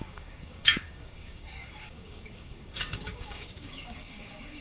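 Short sharp clicks and scrapes of small fish being cut and cleaned on a boti, a curved blade fixed upright on a low stand. One sharp click about a second in, the loudest sound, and a quick run of clicks around three seconds in.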